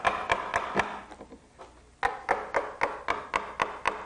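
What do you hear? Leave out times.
A carver's mallet tapping a wide carving gouge through wood.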